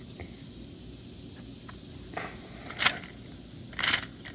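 A plastic toy subway train and its track handled by fingers: a few faint, brief clicks and scrapes in the second half, the sharpest about three seconds in.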